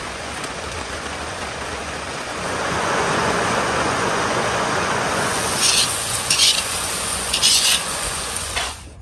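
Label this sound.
rain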